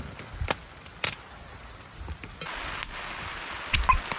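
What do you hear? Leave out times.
Split-firewood fire crackling and popping in a small fire stand, with frequent sharp, irregular pops.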